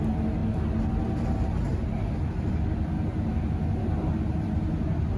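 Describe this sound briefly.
Scania K230UB city bus heard from inside the cabin while driving: the rear-mounted diesel engine and drivetrain run steadily under a low rumble, with tyre noise from the wet road.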